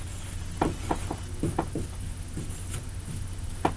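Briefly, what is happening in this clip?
Dry-erase marker writing capital letters on a whiteboard: a string of short squeaky strokes and taps.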